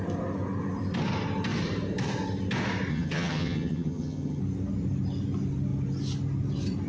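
Five sharp knocks about half a second apart over a steady low hum, with faint quick ticks near the end.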